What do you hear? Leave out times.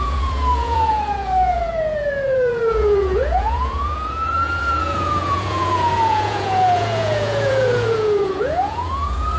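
Fire truck siren heard from inside the cab, sounding a repeating wail.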